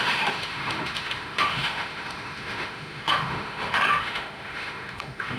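Batter-coated mango pieces sizzling in hot oil in a steel wok as a wire-mesh strainer lifts them out, the hiss fading away. The strainer and a metal spatula knock and clink against the wok several times, with one sharp click about five seconds in.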